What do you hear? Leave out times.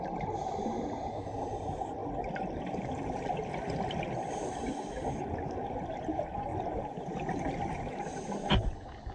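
Scuba diver's regulator heard underwater through a GoPro housing.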